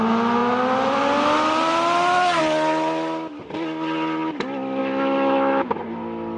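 Kawasaki Ninja H2's supercharged inline-four engine pulling away hard, its pitch climbing for nearly three seconds before dropping with an upshift. It then holds a steadier note, with a couple more shifts about three and a half and five and a half seconds in.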